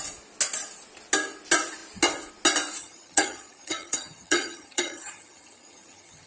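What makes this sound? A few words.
spoon and pan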